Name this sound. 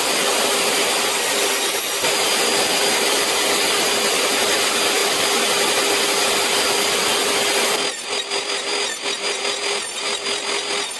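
table saw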